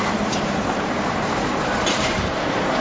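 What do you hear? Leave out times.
Steady vehicle noise.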